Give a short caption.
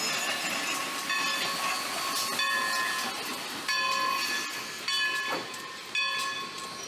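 Steam locomotive whistle sounding the grade-crossing signal of long, long, short, long: two long blasts, a brief toot.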